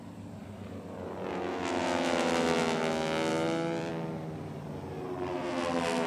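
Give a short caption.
A formation of North American T-6 Texans, their radial engines and propellers running hard, swelling and fading over several passes.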